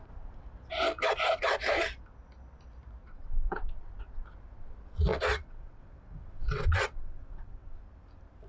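Kitchen knife cutting raw beef on a wooden cutting board. A quick run of about five slicing strokes comes about a second in, then a few single cuts; the later cuts end in a knock of the blade on the board.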